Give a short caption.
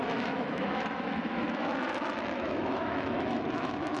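Twin Pratt & Whitney F100 turbofan engines of a JASDF F-15J Eagle fighter flying a display pass: a loud, continuous jet roar whose tone sweeps slowly up and down, with a phasing quality.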